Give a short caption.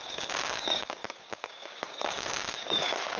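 Fireworks going off in a rapid, dense run of bangs and crackles.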